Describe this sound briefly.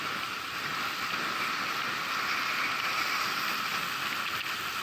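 A steady rushing noise of travel, even and unbroken, with no clear engine note or single events in it.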